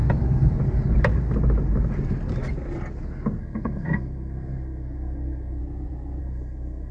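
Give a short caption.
Car engine running at low speed, heard from inside the cabin, with a few knocks from the suspension and body as the car rolls over a rough dirt track.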